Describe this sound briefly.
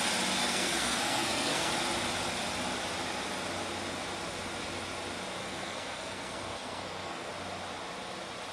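Northern Rail diesel multiple unit's underfloor engines working hard as the train pulls out, with a high whine climbing in pitch.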